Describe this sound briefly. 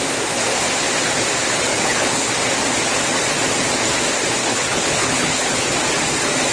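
Steady rush of water pouring from a stone-wall spillway into a swimming pool.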